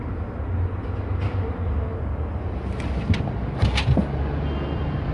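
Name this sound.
car tailgate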